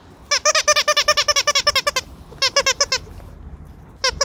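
Squeaker inside a plush sheep toy squeezed over and over, giving three runs of quick high squeaks: a long run of about eight a second, then two short runs, the last near the end.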